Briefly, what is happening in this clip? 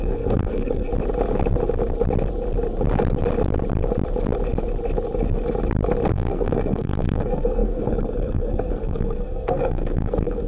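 Bicycle ride over a rough dirt and gravel track heard from a handlebar-mounted camera.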